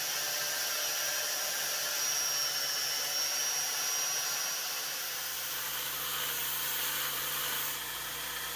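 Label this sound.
belt grinder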